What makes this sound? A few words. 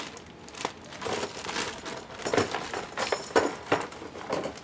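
plastic packaging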